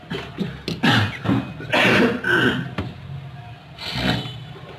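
A person coughing a few times, in harsh bursts about a second apart.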